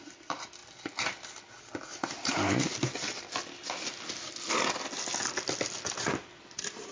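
Cardboard box being opened by hand: flaps and packaging rustling and scraping, with scattered crinkles and light knocks.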